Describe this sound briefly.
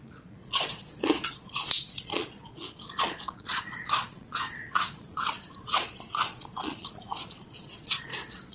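Raw carrot being bitten and chewed up close.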